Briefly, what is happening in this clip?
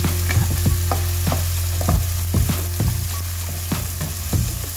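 Chopped vegetables sizzling in oil in a nonstick wok while a wooden spatula stirs and scrapes them, with many light knocks of the spatula against the pan.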